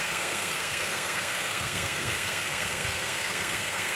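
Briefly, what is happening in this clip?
Spice paste and potatoes frying in oil in an iron kadai, a steady sizzling hiss; the oil is separating at the edges, the sign that the masala is fully sautéed.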